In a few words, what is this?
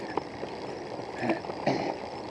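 footsteps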